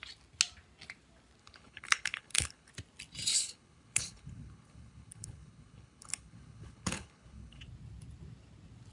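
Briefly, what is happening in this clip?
Small clicks, taps and scrapes of metal tweezers and gloved fingers working on a phone's opened frame and circuit board, with two longer scraping, rustling stretches.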